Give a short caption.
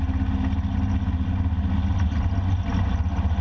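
Motorcycle riding at a steady speed: the engine runs evenly under a strong, steady rush of wind and road noise on a front-mounted camera.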